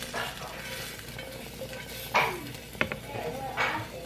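A spatula scraping pan-fried fish out of a frying pan onto a plate, in several short scrapes, with sharp clinks of utensil against pan and plate about three seconds in. The hot pan still sizzles faintly underneath.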